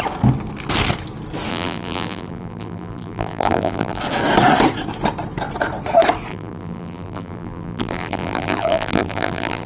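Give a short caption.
Plastic wrapping and foil trading-card pack wrappers crinkling and tearing, with scattered knocks of a cardboard box being handled.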